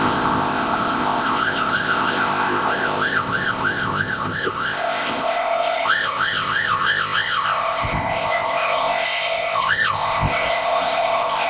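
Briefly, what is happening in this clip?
Dublin Fire Brigade ambulance siren sweeping up and down in a fast yelp, joined by its air horn: a loud, steady chord of several tones.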